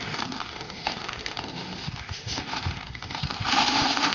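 Ammonium nitrate fertilizer granules pattering and rattling as a hand scoops them from a plastic bucket and lets them trickle back in, with a louder spill about three and a half seconds in.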